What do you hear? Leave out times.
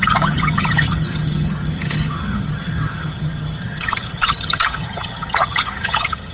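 Wet mud and muddy water sloshing, squelching and dripping as a hand works turmeric rhizomes out of a waterlogged hole, with scattered sharp clicks and rustles of handling.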